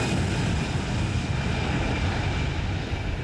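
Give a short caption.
Airbus A320-family airliner's CFM56 jet engines at takeoff thrust.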